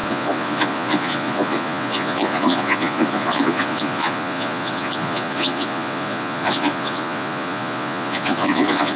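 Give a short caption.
Typing on a laptop keyboard.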